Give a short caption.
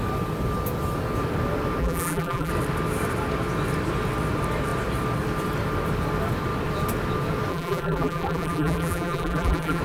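Airbus A319 taxiing slowly, heard from inside the cabin: the jet engines idling as a steady low rumble with two constant whining tones above it.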